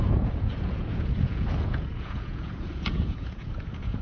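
Wind buffeting the microphone while skiing downhill, a gusty low rumble over the hiss of skis running through tracked snow. A single sharp click comes about three seconds in.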